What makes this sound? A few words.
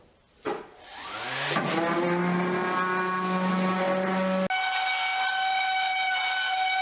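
orbital sander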